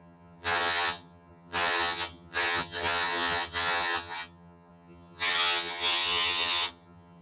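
A SONO X10 Spirit Box Pro app on a smartphone sweeping radio frequencies, playing irregular bursts of static through the phone's speaker. About six bursts, most under a second, one about a second and a half long, with short gaps between them.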